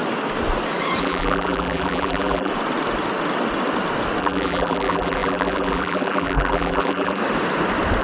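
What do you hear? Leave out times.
Spinning reel cranked steadily while playing a hooked sea trout, over the continuous rush of a fast river.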